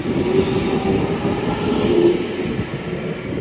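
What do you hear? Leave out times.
JR Central 313 series electric train pulling out of the station. The motor whine rises steadily in pitch as it accelerates over wheel-on-rail running noise.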